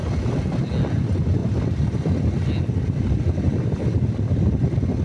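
Steady rumble of a moving vehicle, heavy wind buffeting the microphone.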